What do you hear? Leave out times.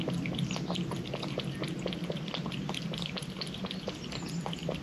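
A cat lapping water from a bowl: a fast, continuous run of small wet clicks from its tongue.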